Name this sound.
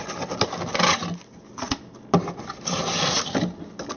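paper rustling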